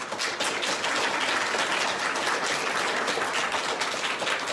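Audience applauding: many people clapping at once, starting suddenly and carrying on steadily.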